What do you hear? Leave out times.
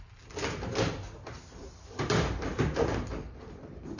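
Plastic cover of an 8-foot LED shop light being handled and pushed into place on the fixture: several sharp knocks and clicks with sliding rubs in between.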